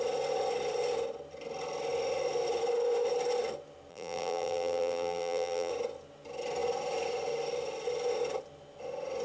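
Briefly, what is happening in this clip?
Gouge cutting a spinning banksia-pod and dyed-epoxy pen blank on a wood lathe, rounding it into shape.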